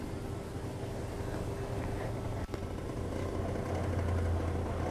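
Peugeot TKR 50 scooter's small two-stroke engine running steadily, with a short click about halfway and the running sound growing a little stronger from about four seconds in.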